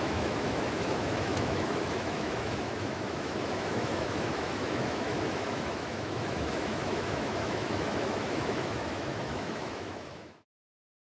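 Shallow river rushing steadily over stones, a constant water noise that cuts off abruptly near the end.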